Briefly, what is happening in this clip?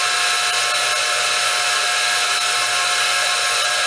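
Metal lathe running steadily, turning a small tube stock with a cutting tool to size on the outside diameter; a steady motor hum with several fixed tones.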